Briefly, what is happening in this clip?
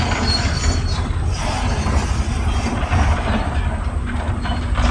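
Crawler bulldozer at work: its diesel engine running steadily under a high squealing and clanking of its steel tracks, with several sharp knocks along the way.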